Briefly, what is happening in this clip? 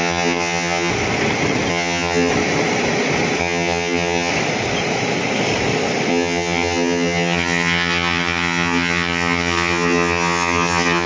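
Diesel engines of a backhoe loader and farm tractors running steadily.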